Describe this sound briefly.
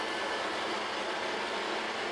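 Liectroux LL-302 robot vacuum cleaner running across a tiled floor: a steady whirring hum with a few faint steady tones, unchanging in level throughout.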